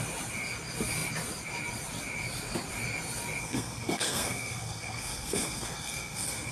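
Crickets chirping steadily in the background, with faint rubbing of hands massaging a leg and one sharp click about four seconds in.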